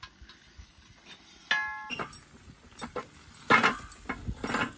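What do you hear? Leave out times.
Metal clanks and knocks as a cast iron Dutch oven is taken off a tripod chain and set down on a steel grate.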